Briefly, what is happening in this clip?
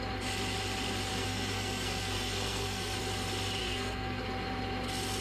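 A few light clicks and knocks.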